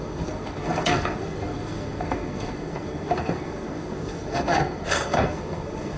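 Hands handling wiring and plastic connectors inside an open desktop computer case, making a few short scraping rubs. The loudest come about a second in and around five seconds in.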